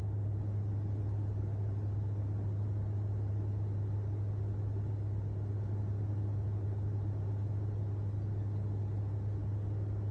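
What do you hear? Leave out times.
Turboprop airliner's engines and propellers droning steadily, heard from inside the passenger cabin: a strong low hum of constant pitch over a rushing noise.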